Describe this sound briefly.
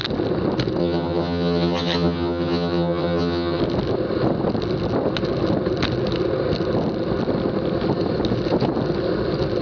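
Road bicycle riding at speed on a concrete road, heard from a camera mounted on the bike: a steady rush of wind and tyre rumble.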